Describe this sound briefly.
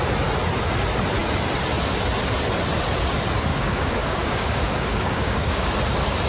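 Steady rushing noise of Athirappilly Falls, a large waterfall, with no breaks or separate events.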